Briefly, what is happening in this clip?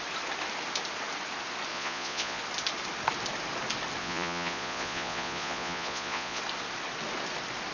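Heavy downpour: a steady, dense hiss of rain pelting pavement, parked cars and leaves, with scattered sharp taps of single drops striking close by.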